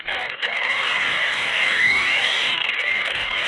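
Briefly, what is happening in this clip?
Loud, crackling vehicle noise full of clicks and rattles.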